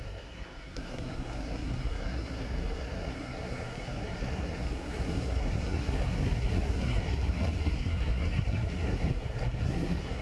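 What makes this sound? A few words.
motorcycle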